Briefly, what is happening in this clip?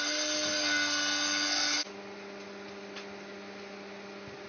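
Table saw running and ripping boards, a loud steady machine sound that shifts briefly as cuts start and end.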